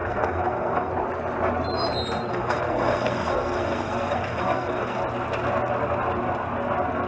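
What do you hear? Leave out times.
Homemade cement mixer built from a 55-gallon steel drum, running: its electric motor and belt-and-pulley drive turning the drum with a steady hum.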